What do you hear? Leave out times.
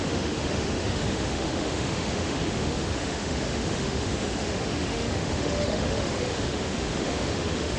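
Niagara Falls and the rushing river in front of it.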